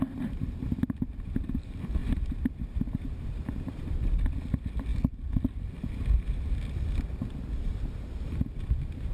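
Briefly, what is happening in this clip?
Dog sled running over snow, heard from a camera on the sled: a steady rumble and hiss from the runners, with scattered knocks and jolts from the sled, and wind on the microphone.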